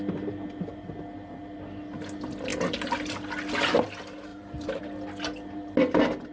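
Kitchen tap water running into a pot as it is rinsed in the sink, starting a little before halfway, followed by a few hard knocks of the pot against the sink. A steady low hum runs underneath.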